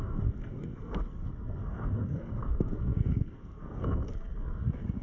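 Double-bladed kayak paddle dipping into lake water on alternate sides, splashing and dripping every second or so, over steady wind rumble on the microphone.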